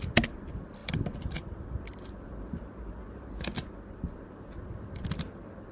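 Computer keyboard keystrokes while typing code, scattered and irregular in short runs.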